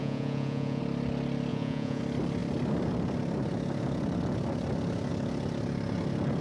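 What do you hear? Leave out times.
Small pump boat's engine running loudly and steadily as the boat travels under way, an even droning hum.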